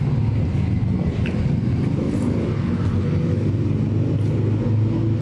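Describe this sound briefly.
A motor vehicle engine running close by: a steady, loud low rumble.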